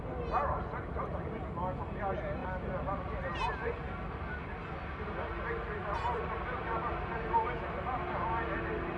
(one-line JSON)
{"title": "Castle Donington, UK - British Motorcycle Grand Prix 2001 ...", "date": "2001-07-08 13:00:00", "description": "500cc motorcycle race ... part one ... Starkeys ... Donington Park ... the race and all associated noise ... Sony ECM 959 one point stereo mic to Sony Minidisk ...", "latitude": "52.83", "longitude": "-1.37", "altitude": "81", "timezone": "Europe/London"}